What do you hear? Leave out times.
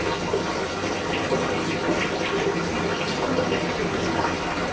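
Water running steadily from a wall tap in a small bathroom and splashing onto the floor.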